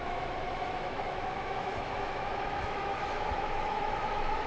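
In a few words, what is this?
train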